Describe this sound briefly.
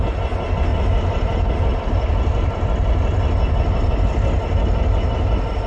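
Class 66 diesel-electric freight locomotive, its EMD two-stroke V12 engine running with a steady low drone as it hauls a freight train slowly through the station.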